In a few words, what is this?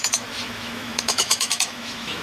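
chisel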